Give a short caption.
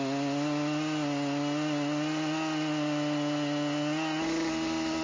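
Stock Husqvarna 3120XP two-stroke chainsaw running at full throttle, cutting through a large log.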